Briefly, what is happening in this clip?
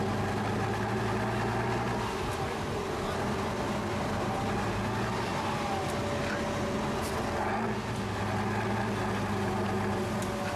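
Heavy diesel engines of an 8x8 trial truck and an excavator towing it on a strap, running hard under load; the engine note steps up and down several times.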